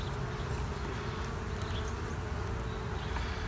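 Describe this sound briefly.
Honey bees from an open hive humming steadily and low, with a few faint clicks of a metal hive tool against the wooden frames.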